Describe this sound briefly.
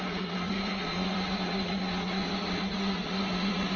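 Honda CBR650R's inline-four engine running at a steady pace under riding wind noise.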